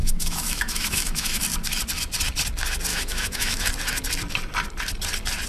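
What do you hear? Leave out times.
Bristle brush scrubbing a small porcelain perfume bottle coated in foamy cleaning solution.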